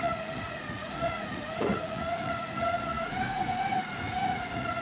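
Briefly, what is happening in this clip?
Bicycle rollers spinning under a road bike's tyres: a steady whine over a rumble, its pitch wavering slightly with the pedalling.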